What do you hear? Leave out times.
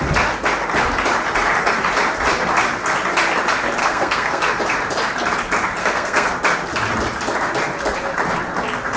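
Audience applauding, dense clapping that starts loud and slowly tapers off.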